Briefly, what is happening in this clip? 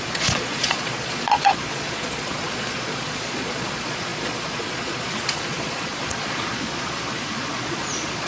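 A steady, even hiss throughout.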